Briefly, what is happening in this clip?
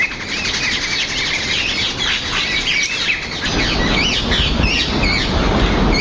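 Wild forest birds chirping and calling over one another, many short chirps and whistles at once.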